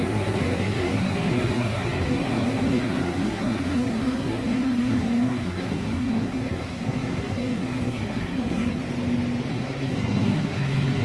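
Network Rail rail grinding train's diesel engines running as the train pulls slowly past: a loud, steady drone with a strong held low tone, swelling slightly near the end.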